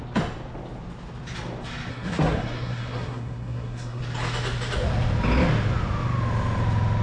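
Motorcycle engine idling steadily while a metal garage door rises, with a couple of sharp knocks early on and, from about four and a half seconds in, a louder steady whine over the engine.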